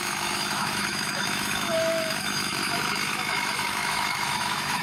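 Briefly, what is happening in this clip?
Chainsaw running steadily at high revs, cutting through a large fallen tree trunk.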